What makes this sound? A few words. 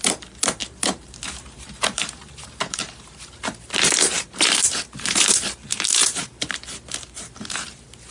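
slime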